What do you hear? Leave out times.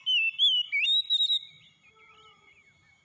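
Oriental magpie-robin singing.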